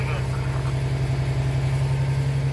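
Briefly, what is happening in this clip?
Cummins N14 diesel in a Freightliner Classic truck running at low speed, heard from inside the cab as it waits and creeps up to the scale.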